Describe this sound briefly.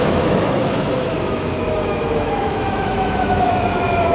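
Double-deck electric multiple units at a platform.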